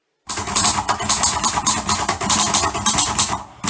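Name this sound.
clicks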